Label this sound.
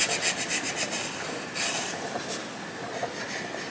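coloured pencil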